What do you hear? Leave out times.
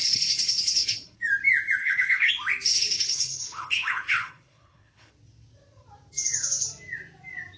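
Black-tailed white-rumped shama (murai batu) singing in fast, tightly packed phrases: runs of quick sliding notes broken by harsh, buzzy rattles.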